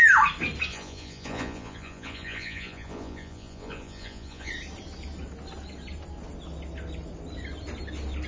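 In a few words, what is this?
bird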